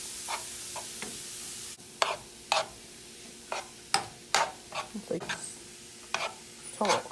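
Cauliflower rice sizzling in a nonstick frying pan as it is stirred and tossed, a metal utensil scraping across the pan in short, irregular strokes about twice a second. The sizzle drops away sharply about one and a half seconds in, leaving mostly the scrapes.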